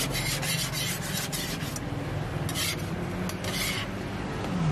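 Metal spatula scraping across a hot iron crepe griddle in quick strokes, about five or six a second, thinning to a few separate scrapes about halfway through.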